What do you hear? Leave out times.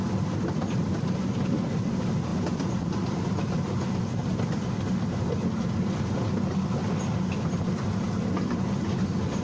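Wulai's small narrow-gauge tourist trolley train running along its track, heard from inside the car: a steady rumble and rattle of wheels on rails, with a faint steady whine above it.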